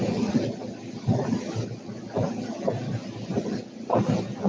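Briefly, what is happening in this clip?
Boat underway: its motor running beneath the rush of churning wake water, with wind gusting on the microphone in uneven surges.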